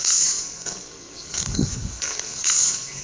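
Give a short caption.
Sharp snaps of airsoft guns firing.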